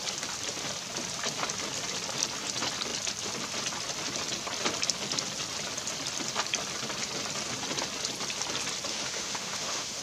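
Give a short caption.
Light rain falling on pine trees and a forest floor of fallen pine needles: a steady, even hiss sprinkled with many small drop ticks.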